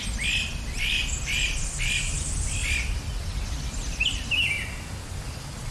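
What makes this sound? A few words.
bird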